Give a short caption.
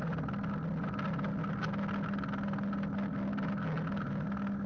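Drill press running steadily, its motor giving a steady hum while the bit bores into a wig head and throws off chips.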